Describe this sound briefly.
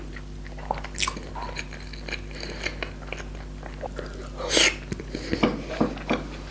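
Close-miked eating sounds from chewing gulab jamun.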